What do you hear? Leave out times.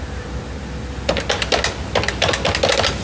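Corded desk telephone: a click.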